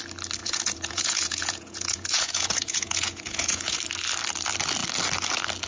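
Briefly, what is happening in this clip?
Shiny foil wrapper of a trading-card pack being torn open and crumpled by hand: a dense, irregular run of crinkling and crackling.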